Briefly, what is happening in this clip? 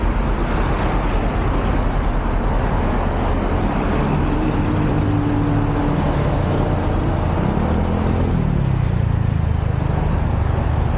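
Steady road traffic from a busy multi-lane road: cars, double-decker buses and trucks passing with engine hum and tyre noise.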